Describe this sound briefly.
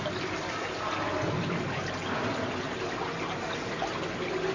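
Spring water running and trickling steadily into the pool at the foot of the rock.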